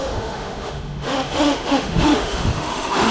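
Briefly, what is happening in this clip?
Electric RC truck driven in repeated throttle bursts: its brushless motor whine rises and falls over and over, with tyres scrabbling on loose dirt.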